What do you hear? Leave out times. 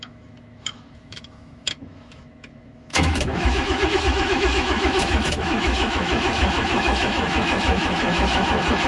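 A few light clicks and knocks of handling.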